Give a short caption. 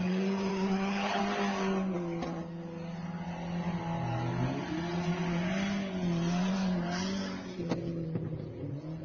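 Rally car engines revving hard on a dirt course, the pitch dropping and climbing again with each lift and stab of the throttle.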